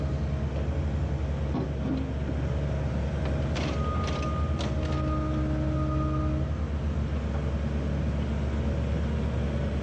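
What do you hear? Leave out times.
Cat 305E2 mini excavator's diesel engine running steadily.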